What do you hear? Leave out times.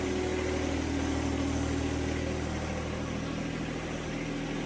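John Deere compact tractor's engine running steadily as the tractor is driven.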